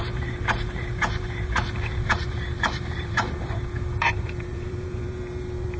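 Homemade single-cylinder, single-acting pneumatic piston engine running slowly, with a sharp click from each stroke about twice a second. The clicks stop after a louder one a little over three and a half seconds in, leaving a steady hum.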